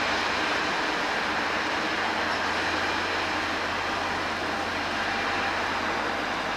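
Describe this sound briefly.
A River-class offshore patrol vessel passing close by under power: the steady low hum of its diesel machinery over the even rush of water from its bow wave and wake along the hull.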